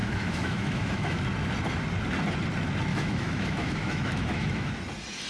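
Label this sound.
steam train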